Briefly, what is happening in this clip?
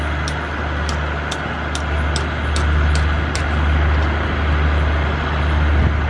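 Alsthom diesel-electric locomotive running at low power as it creeps forward, a low, steady engine drone that swells and fades in a slow, regular pulse.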